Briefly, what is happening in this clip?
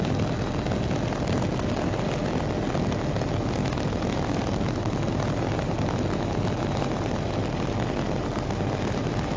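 Helicopter in flight with its doors off: steady engine and rotor noise mixed with heavy wind rush on the microphone.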